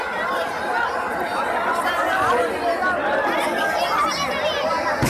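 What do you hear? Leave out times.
A large crowd talking and calling out all at once: a dense, steady chatter of many overlapping voices.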